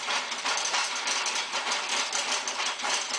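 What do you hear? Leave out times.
Miniature drill rig's electric drill motor spinning the drill rod while the bit grinds into a rock sample under steady weight on bit.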